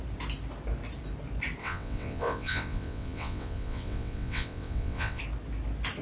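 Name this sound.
chewing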